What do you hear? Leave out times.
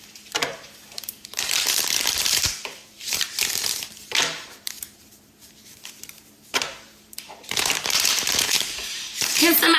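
A tarot deck being riffle-shuffled on a table.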